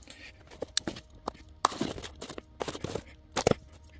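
A cardboard shipping box handled on a workbench: irregular knocks, scrapes and rustles, with a few sharper clicks.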